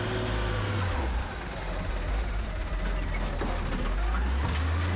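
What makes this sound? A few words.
garbage truck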